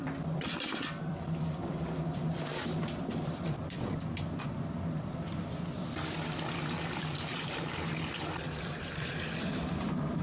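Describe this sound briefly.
Tap water running hard from a spray faucet into a stainless-steel sink as boiled beef bones are rinsed by hand, with splashing, over a steady low hum. Scattered sharp knocks of bones against metal come before and after the rinsing.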